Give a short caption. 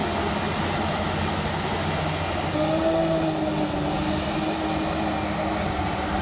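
John Deere 9800i forage harvester's V12 diesel running steadily under load while it picks up and chops grass, with the tractor pulling the trailer alongside.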